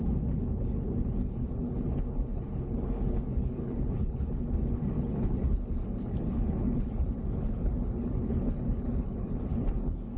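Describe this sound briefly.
Car driving, heard from inside the cabin: a steady low rumble of engine and road noise.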